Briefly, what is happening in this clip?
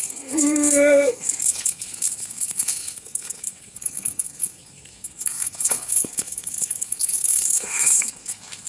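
Metal chain clinking and rattling, with water hyacinth leaves rustling, as the chain is hauled by hand through the plants.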